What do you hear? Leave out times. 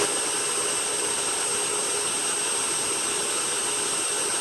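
Router running steadily with a 5/16-inch, 8-degree dovetail bit cutting dovetail slots into a maple board. A whine comes and goes several times over the steady whirring.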